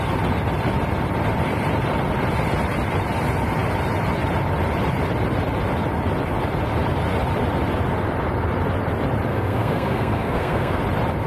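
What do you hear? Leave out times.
Motorcycle running at a steady cruising speed, its engine drone mixed with steady wind rushing over the microphone.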